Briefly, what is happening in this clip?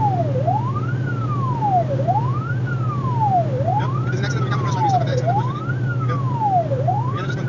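Emergency vehicle siren on wail.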